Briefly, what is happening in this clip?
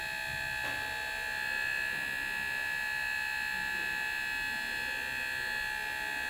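Electric lift's motor and hydraulic pump whining steadily as it holds and raises a heavy load.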